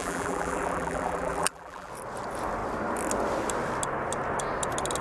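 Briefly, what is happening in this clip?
Daiwa Regal Bite Run baitrunner reel screaming as a hooked common carp strips line off the spool.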